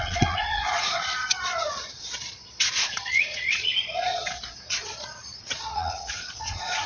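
A rooster crowing, one long call about half a second in, with small birds chirping in between.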